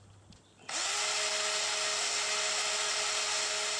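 Makita 12V max cordless drill spinning up about a second in with a rising whine, then running steadily at full speed, powered by its rebuilt BL1016 battery pack with new 18650 cells.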